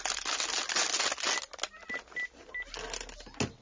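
Four short, high beeps in quick succession about two seconds in: a phone line's tones as the call is disconnected. A single click near the end.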